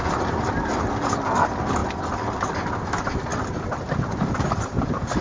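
A horse's hooves clip-clopping on a paved road at a steady walk as it pulls a buggy, with a motor vehicle's engine running underneath.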